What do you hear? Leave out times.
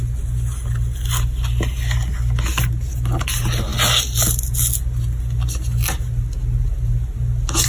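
Paper stickers being handled, peeled and pressed onto a planner page: scattered soft rustles, taps and a short peeling sound, over a steady low hum.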